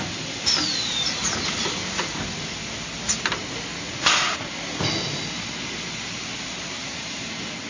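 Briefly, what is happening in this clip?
Small 10-roll toilet paper packaging machine running.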